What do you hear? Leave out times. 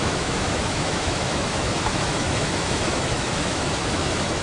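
Hethpool Linn waterfall.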